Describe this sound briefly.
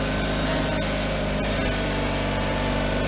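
Simplicity 20 GTH garden tractor's engine running steadily as the tractor drives.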